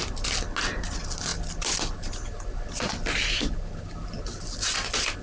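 Tarot cards handled on a wooden tabletop: a card drawn from the deck and laid down, with a few scattered light clicks and slides of card against card and wood.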